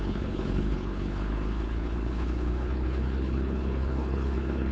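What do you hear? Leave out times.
BMW S1000RR inline-four engine running as the motorcycle cruises at low speed in traffic. Its note is steady.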